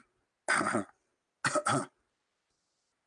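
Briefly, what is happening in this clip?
A man clearing his throat and coughing.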